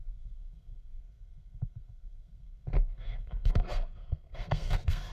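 Handling noise of a handheld action camera being swung about: a constant low rumble on the microphone, then from about three seconds in irregular bursts of rubbing and knocking.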